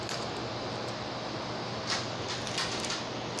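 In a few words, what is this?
toy figure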